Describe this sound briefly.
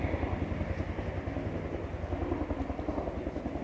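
Distant Bell 205A-1 helicopter in flight, its two-blade main rotor giving a steady, rapid pulsing beat.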